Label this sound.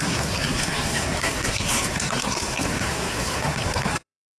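eating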